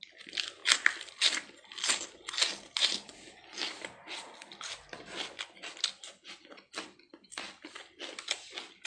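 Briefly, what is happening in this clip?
A person chewing food: a dense, irregular run of mouth clicks and smacks, stopping briefly a few times.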